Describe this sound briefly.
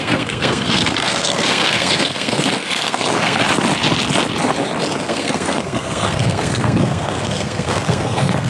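Wind buffeting the microphone, a steady rough noise, over footsteps on frozen, icy snow.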